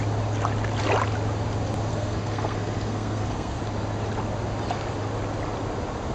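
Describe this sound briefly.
River water lapping and splashing lightly at the bank.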